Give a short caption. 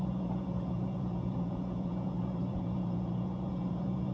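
Whirlpool ice machine's refrigeration compressor running with a steady hum.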